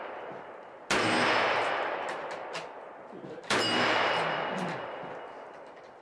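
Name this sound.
revolver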